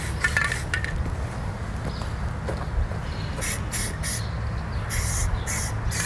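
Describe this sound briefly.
Aerosol spray-paint can hissing in a string of short bursts as satin black paint is sprayed onto a car wiper arm.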